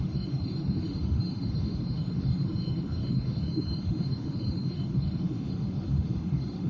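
Airplane cabin noise heard from a window seat: a steady deep rumble of engines and rushing air, with a faint steady high whine above it.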